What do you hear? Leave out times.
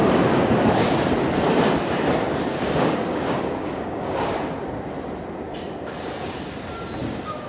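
R68 subway train moving along the platform: a steady rumble of wheels with clattering over rail joints.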